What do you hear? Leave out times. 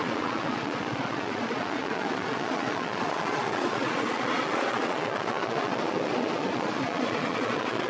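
Steady, even rushing noise with no clear rhythm or pitch.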